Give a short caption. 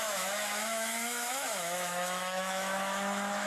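A 1970s Toyota drag car's engine accelerating away down the strip. The pitch climbs.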